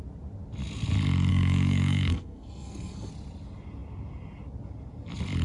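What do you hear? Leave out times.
A sleeping St. Bernard snoring super loud.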